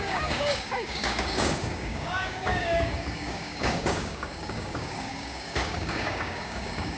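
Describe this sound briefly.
Spectators chattering around a beetleweight robot-combat arena, with a few sharp knocks of robots hitting the arena.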